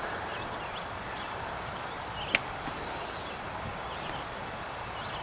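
Golf iron striking range balls: a sharp click about two seconds in, a faint one later, and a loud crack at the very end. Under them runs a steady background hiss, with faint bird chirps.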